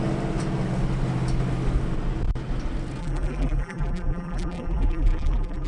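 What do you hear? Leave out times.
A Fendt 309 tractor's engine running steadily under load while it drives a Criap Midi-Baler 85 combined baler and wrapper that is baling grass, with the machinery clattering and a few sharp clicks.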